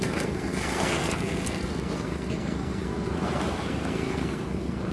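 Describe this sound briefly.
Engine running steadily with an even, low hum, and some wind on the microphone.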